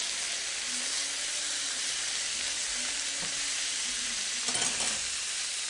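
Food frying in a hot pan with a steady sizzle, and a brief clatter about four and a half seconds in.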